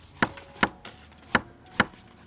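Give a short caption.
Cleaver slicing a carrot into thin rounds on a wooden chopping board: about fifteen sharp knocks of the blade hitting the board, at an uneven pace with short pauses between runs of cuts.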